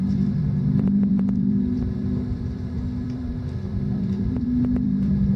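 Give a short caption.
A loud, steady low drone.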